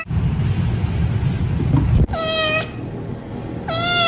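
Young kitten meowing: the end of one meow right at the start, then two more clear meows about a second and a half apart, the second longer and curving up and back down in pitch.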